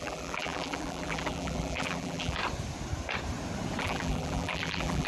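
Footsteps on a beach of loose rounded pebbles, the stones clacking and crunching underfoot in sharp, irregular clicks.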